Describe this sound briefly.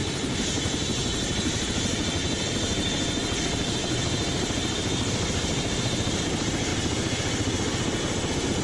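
Eurocopter EC120's Turbomeca Arrius 2F turboshaft engine running self-sustained just after start, with the main rotor turning: a steady helicopter running sound with a thin high turbine whine.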